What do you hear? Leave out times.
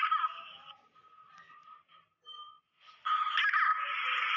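Female grey francolin (teetar) calling.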